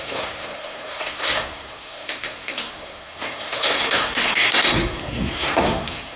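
A quick run of sharp clicks and taps about four seconds in, with a few scattered taps before and after.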